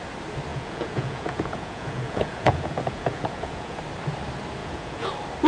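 Steady hiss with scattered soft taps and knocks. Near the end a sudden loud, high-pitched cry rises and then falls in pitch, by far the loudest sound.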